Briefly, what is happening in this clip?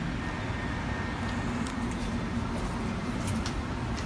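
Steady low rumble of wind on the microphone.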